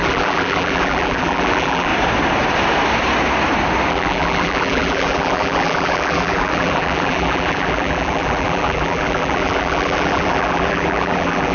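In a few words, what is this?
waves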